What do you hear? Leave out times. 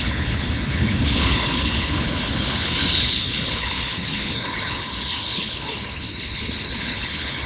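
Loud screeching of a passing freight train's wheels as its covered hopper cars roll by.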